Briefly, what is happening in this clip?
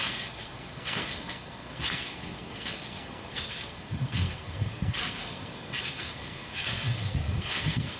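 Insect calling outdoors.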